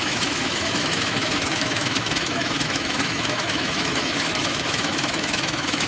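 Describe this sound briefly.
Paper drinking straw counting and packing machine running: a steady mechanical clatter with fast, fine ticking.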